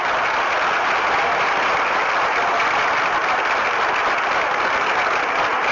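Large crowd applauding: dense, steady clapping throughout.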